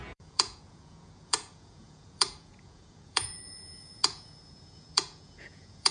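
Mechanical metronome ticking steadily, a little more than once a second, with one bell-like ring about three seconds in.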